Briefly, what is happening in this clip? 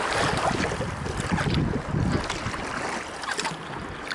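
Wind buffeting a microphone on a sea kayak's foredeck, with water rushing and splashing along the hull as the kayak runs before small following waves; the noise surges up and down unevenly.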